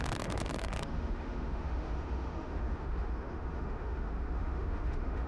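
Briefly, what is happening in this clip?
Steady road and engine rumble heard inside a car's cabin at highway speed.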